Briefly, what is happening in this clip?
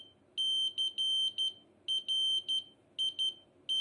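Buzzer driven by a Raspberry Pi sounding a Morse code message.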